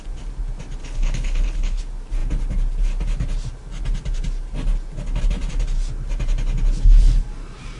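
Paper blending stump (tortillon) rubbing graphite across a small paper tile in short, faint strokes. A soft low thump about seven seconds in.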